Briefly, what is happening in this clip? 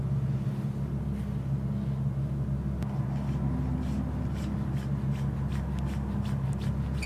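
Clicks and light rattles of a handheld camera gimbal being handled and adjusted, with a steady low hum underneath.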